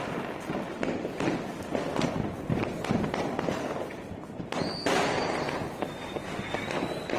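Aerial fireworks and firecrackers going off in a steady run of pops and bangs. A thin high whistle comes in a little past halfway and lasts a couple of seconds, and a louder burst comes near the end.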